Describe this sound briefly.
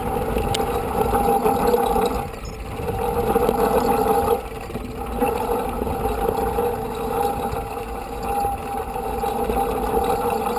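Mountain bikes rolling over a gravel track, with a steady mechanical buzz that drops out and comes back several times, over low wind and tyre rumble on the camera microphone.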